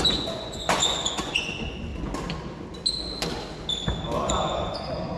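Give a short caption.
Badminton doubles rally in an echoing sports hall: rackets hitting the shuttlecock and shoes thudding and squeaking on the wooden court floor in quick, irregular bursts.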